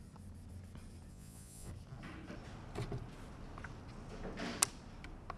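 Small plastic card rubbed and pressed across a screen protector on a display screen to smooth out the film: soft scraping and handling noise with small clicks, and one sharp click about four and a half seconds in.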